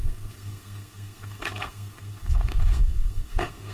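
Handling noise as a small single-board computer is turned over by hand and set back down on its cardboard box: a few light clicks and knocks, the last and sharpest as it lands near the end. There is a low rumble from the handheld camera being handled, over a faint low pulsing hum.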